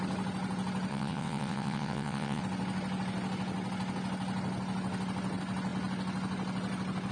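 Engine of a small wooden boat running steadily under way, a constant low drone with a fast, even pulse.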